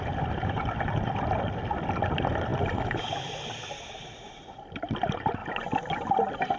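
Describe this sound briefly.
Scuba regulator breathing heard underwater: exhaled air bubbling and gurgling out of the divers' regulator exhausts in surges.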